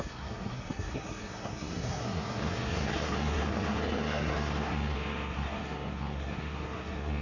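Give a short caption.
City traffic heard from a moving taxi: steady road rumble.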